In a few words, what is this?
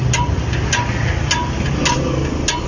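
brake adjuster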